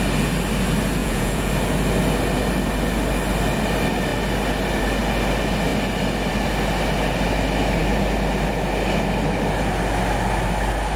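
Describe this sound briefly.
Class 47 diesel locomotive D1924 running past.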